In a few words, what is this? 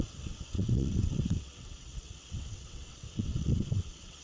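steam boiler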